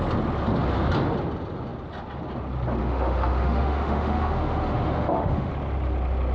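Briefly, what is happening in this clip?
Ford Cargo dump truck's diesel engine running with the tipper body raised as a load of soil and rocks slides off the bed, with several heavy rushing thuds as clumps drop.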